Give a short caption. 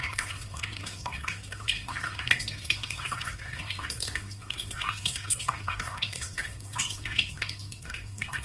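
Thin trickle of water from a bathtub tap, pattering faintly and irregularly into the tub, over a steady low hum.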